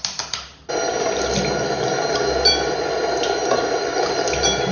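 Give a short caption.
A few quick clicks.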